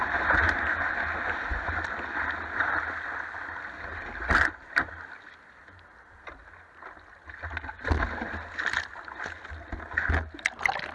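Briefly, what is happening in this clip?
Surf whitewater rushing and churning around a foam surfboard as it is carried through breaking waves, picked up by a camera mounted on the board's nose, with sharp slaps of water on the camera.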